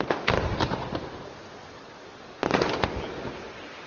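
Aerial firework shells bursting: a quick run of sharp bangs just after the start, then a second cluster about two and a half seconds in, each fading into a rumble.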